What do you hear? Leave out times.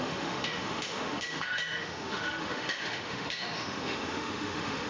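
Hand hammer striking metal on an anvil as small forged figurine parts are shaped.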